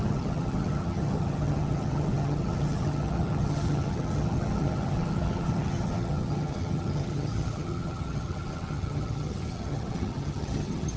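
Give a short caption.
Light-rail tram running on its rails, heard from inside the car.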